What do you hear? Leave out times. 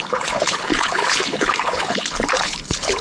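Feet wading through ankle-deep water, with irregular small splashes and sloshing at each step.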